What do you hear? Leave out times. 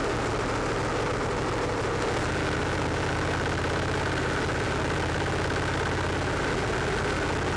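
Motorcycle engine running steadily at low speed in slow traffic.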